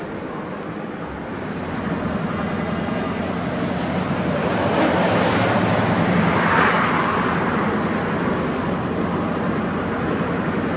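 Road traffic noise: a steady rumble of vehicle engines and tyres that swells to its loudest about five and a half to six and a half seconds in, then eases slightly.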